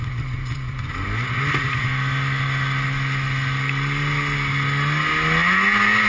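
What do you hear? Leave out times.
Snowmobile engine running under way.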